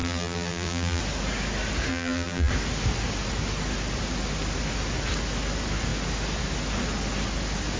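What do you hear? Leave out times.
Steady hiss and low hum of an old recording, with scattered faint thumps and faint indistinct voices from a lecture audience.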